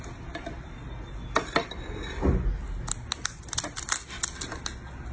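Cooked crab's shell cracking and snapping as the body is pulled apart by hand: a run of sharp cracks, most of them packed between about three and four and a half seconds in.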